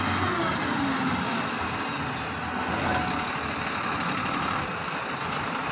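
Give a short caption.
Heavy mining dump truck's diesel engine running at high revs with a steady whine while its hydraulic hoist tips the loaded bed.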